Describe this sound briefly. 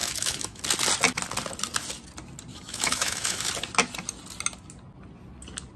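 Stainless-steel chopsticks and spoon clicking and scraping on a ceramic plate while eating, in scattered sharp clinks.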